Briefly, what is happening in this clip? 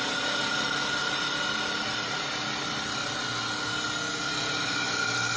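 WS-L1512 three-spindle CNC wood turning lathe running, its spindles and cutters turning three wooden balusters at once: a steady high machine whine over the hiss of wood being cut.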